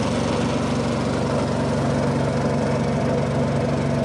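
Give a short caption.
Small boat engine running steadily while the boat motors along.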